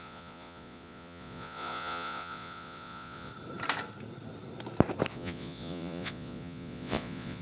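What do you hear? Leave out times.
Coleman Gold Bond 200A pressurized gas lantern being lit.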